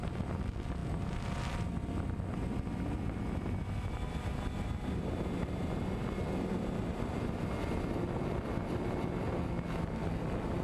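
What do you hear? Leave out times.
Camera drone's electric motors and propellers running steadily, heard from the camera on the drone itself, their pitch drifting up and down as it manoeuvres.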